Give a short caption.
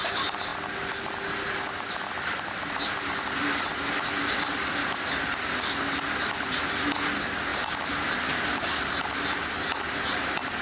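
Class 186 electric locomotive under way.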